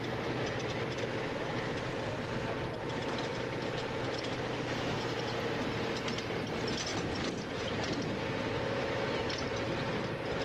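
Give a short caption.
Cabin noise inside a public route bus: its engine running with road noise, the engine note rising slowly, with a few light knocks.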